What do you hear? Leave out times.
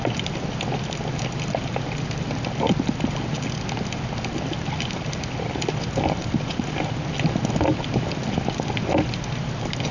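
Underwater ambience in shallow water over a coral reef.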